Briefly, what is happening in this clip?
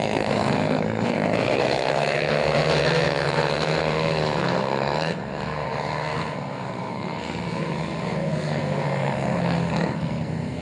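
Several racing quads' engines revving up and down as they lap a dirt oval.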